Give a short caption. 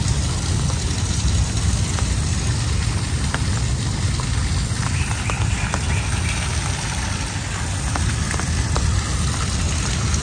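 Steady rain falling, an even hiss of drops over a low rumble.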